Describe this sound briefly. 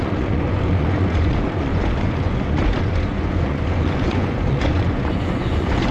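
Steady rumble of riding a bicycle along a trail: tyres rolling and wind on the microphone, with scattered ticks and clicks.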